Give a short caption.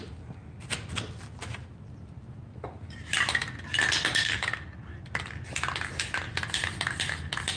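Aerosol spray-paint cans hissing in spurts.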